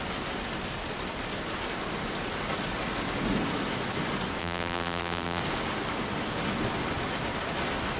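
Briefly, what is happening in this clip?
Heavy thunderstorm rain pouring steadily onto pavement and a bus shelter.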